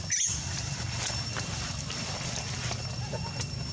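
Baby macaque in dry leaf litter: one short, sharp, high-pitched sound about a third of a second in, then a couple of faint clicks, over a steady low hum.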